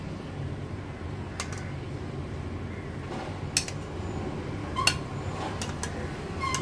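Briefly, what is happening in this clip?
A metal spoon clinking lightly a few separate times against a small cup and a pot as food colouring is spooned over rice, over a steady low hum.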